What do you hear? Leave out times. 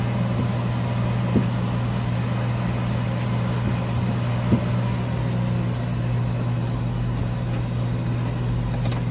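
Electric fan running with a steady low hum, and two faint taps late on.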